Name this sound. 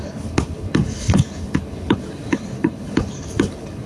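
bus rattle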